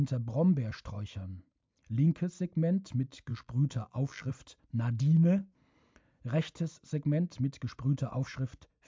waddekath - hinter dem dorf
Produktion: Deutschlandradio Kultur/Norddeutscher Rundfunk 2009
Diesdorf, Germany, 8 August, ~21:00